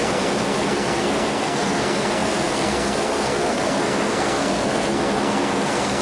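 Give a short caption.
Saab 340 turboprop airliner's engines running, a loud steady drone with a constant hum that holds its pitch throughout.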